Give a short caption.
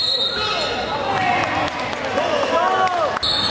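Gymnasium basketball game sounds: a crowd of spectators talking and shouting, sneakers squeaking on the hardwood floor, and a basketball bouncing, echoing in the hall.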